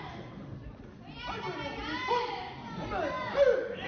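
Spectators shouting and calling out, several raised, high-pitched voices overlapping. They are quieter for the first second and grow busier and louder after that.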